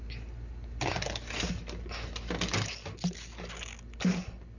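Handling noises as a plastic basket and small toy figures are shifted and knocked about on a wooden table: a string of short knocks and scrapes, the loudest a sharp knock about four seconds in.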